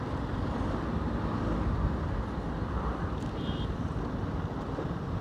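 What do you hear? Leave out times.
Motorcycle engine running steadily under way, heard from the rider's seat, with road noise.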